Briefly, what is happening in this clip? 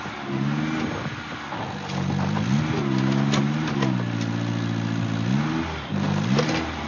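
Farm tractor's engine revving up and down over and over as the front-end loader lifts logs, with a few sharp knocks.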